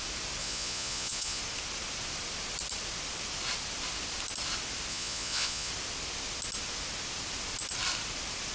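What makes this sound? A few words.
computer mouse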